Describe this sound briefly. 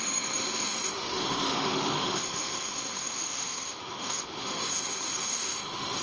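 DeWalt angle grinder running, set upside down on the bench, with a steel bolt held by hand against its abrasive disc, grinding metal.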